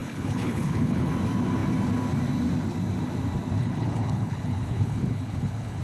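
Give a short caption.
Class 243 electric locomotive approaching and drawing past.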